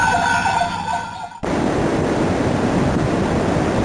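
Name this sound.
waterfall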